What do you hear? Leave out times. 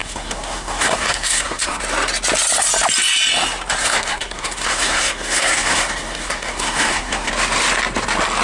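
Thin metal panels of a folding Ovill fire pit clattering and clinking against each other as it is collapsed and pushed into its fabric carry case.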